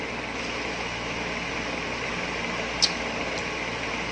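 Mouth sounds of eating soft ripe mango flesh: a sharp wet smack about three seconds in and a fainter one just after, over a steady hum of room noise.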